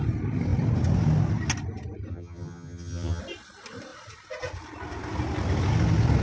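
Street traffic running past, a low rumble of motor vehicles that swells at the start and again after the middle. A single sharp knock comes about one and a half seconds in, and a smaller one near the end.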